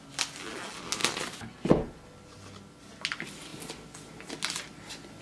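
Handling an Apple Mac mini's cardboard retail box: a sharp tap as the lid comes free, some scraping of cardboard, then a dull thump about one and a half seconds in as the box or lid is set down. A few light taps and rustles of packaging follow.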